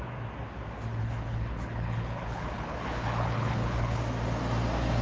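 Steady low rumble of road traffic, growing a little louder about a second in.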